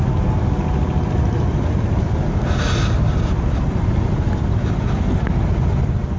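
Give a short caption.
Wind buffeting an action camera's microphone.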